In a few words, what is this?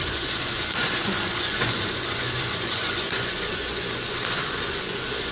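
hiss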